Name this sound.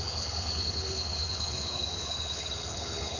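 diesel locomotive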